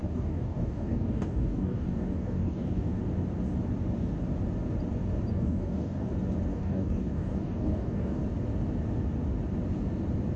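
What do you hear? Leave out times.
Steady low rumble of a jet airliner heard from inside the cabin in flight: turbofan engine and airflow noise at an even level.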